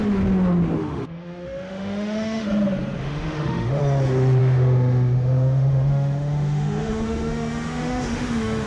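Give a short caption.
Race car engines revving hard, pitch climbing and dropping again and again through gear changes, as cars pass one after another in a hill climb.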